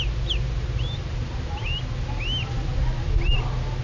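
Ducklings peeping, a run of short high chirps about two or three a second, over a steady low hum. A low thump comes about three and a half seconds in.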